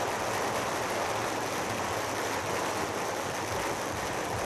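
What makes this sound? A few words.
firecrackers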